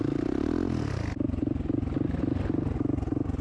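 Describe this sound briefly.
Turbocharged 2021 Yamaha YZ450F single-cylinder four-stroke dirt bike being ridden, its engine running loud throughout, revving up and easing off again and again as the throttle is opened and closed.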